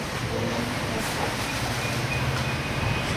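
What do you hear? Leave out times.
Steady background rumble with a hiss over it.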